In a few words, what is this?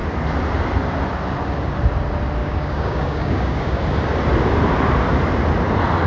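surf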